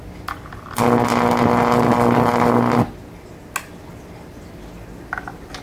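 High-voltage arc from a microwave oven transformer buzzing loudly for about two seconds, a coarse mains-frequency hum where a metal rod is held to the electrode, starting and stopping abruptly. A few faint clicks follow.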